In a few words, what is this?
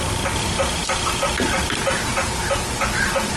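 ticking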